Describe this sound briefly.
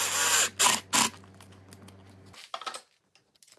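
Workshop handling sounds of motorcycle parts and hand tools: scattered clicks and scrapes.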